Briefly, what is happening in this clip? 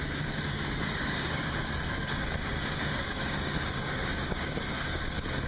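Snowmobile engine running steadily as the machine rides across a snowy field.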